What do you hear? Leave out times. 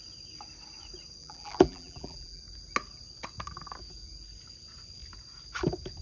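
Insects keep up a steady, high, thin drone.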